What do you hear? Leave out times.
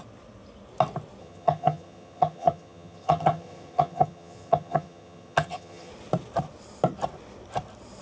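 Chef's knife chopping soft boiled brains on a wooden cutting board.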